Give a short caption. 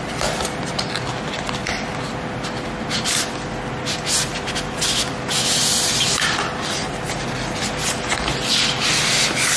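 Cardboard packaging of a watch band handled by hand: the box, lid and sleeve rubbing and sliding against each other, with a few sharp light clicks and taps.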